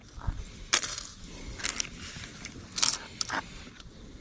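Small metal double hooks clicking and rattling in a plastic tackle-box compartment as fingers pick through them, with several sharp clicks about a second apart.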